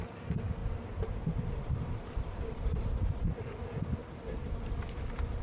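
Honeybees buzzing as they fly around an open hive, a steady hum, with a few soft low knocks.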